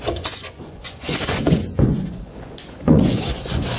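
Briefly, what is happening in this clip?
Expanded polystyrene ICF foam blocks being handled and pressed into place: irregular rubbing scuffs and hollow knocks of foam against foam.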